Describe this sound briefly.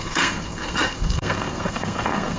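Chicken meatball soup bubbling at a steady boil in a pan.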